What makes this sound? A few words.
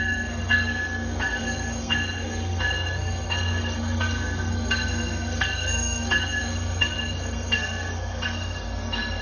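locomotive bell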